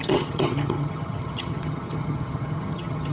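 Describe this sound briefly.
Close-miked eating sounds from a mouthful of seafood grits.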